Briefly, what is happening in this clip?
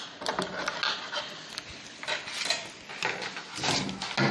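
Irregular clicks, knocks and rattles of computer power-supply cables and plastic connectors being handled and plugged into an opened hard disk drive.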